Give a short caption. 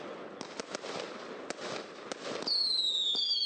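Hallmark Fireworks' Vanquish multi-shot firework firing a dense run of shots, bangs and crackling.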